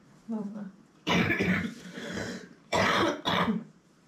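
Coughing: a short pitched vocal sound, then a long rasping cough and two sharp, loud coughs near the end.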